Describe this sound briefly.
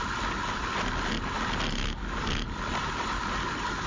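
Loud, steady wind rush over a Cycliq bicycle camera's microphone while riding at about 55 to 60 km/h, mixed with road noise.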